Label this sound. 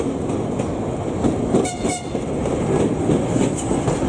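diesel locomotive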